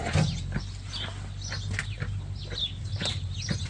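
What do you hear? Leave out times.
Village yard sounds: chickens clucking and small birds chirping, over many short clicks and knocks and a steady low hum.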